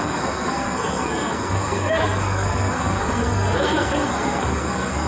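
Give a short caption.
Night-time chorus of crickets and other insects, a steady high shrill, with a low hum that comes and goes underneath and a few faint distant voices.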